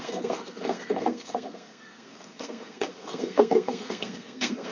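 Scattered light clicks, taps and rustles of a plastic fuel can being handled and readied to refuel a chainsaw.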